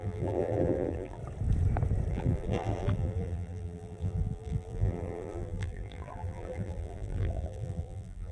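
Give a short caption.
Muffled underwater water noise from a camera submerged in the sea: a steady low rumble with irregular gurgling and bubbling swells.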